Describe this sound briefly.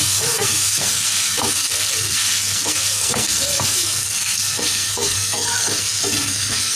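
Beef pieces frying in olive oil and butter in a stainless steel pan, sizzling steadily, while a wooden spoon stirs them with irregular knocks and scrapes against the pan.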